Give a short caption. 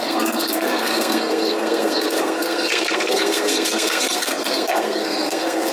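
Soft, bendy trim strip being pulled by hand out of an old car's windscreen rubber seal.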